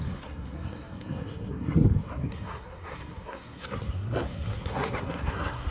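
Two large dogs playing tug of war, with a short loud dog vocalisation about two seconds in and a few fainter dog sounds later.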